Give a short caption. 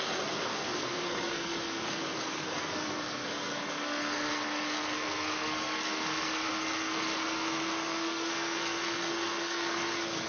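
Sport motorcycle engine running at high, steady revs at motorway speed, under heavy wind rush on the bike's on-board microphone.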